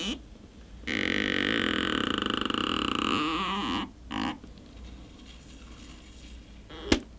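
Stretch-release battery adhesive pull tab being pulled out from under a smartphone battery, creaking and buzzing as it stretches: a brief creak, then one long buzzing stretch of about three seconds, then a shorter one. A single sharp click comes near the end.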